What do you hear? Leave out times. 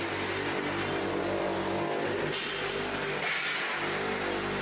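Electric buffing machine running steadily, its motor humming, while a stainless steel utensil is pressed against the spinning polishing wheel.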